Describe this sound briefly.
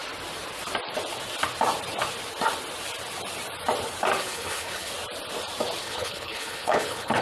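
Wooden spatula stirring and scraping onions and spice powder in a frying pan.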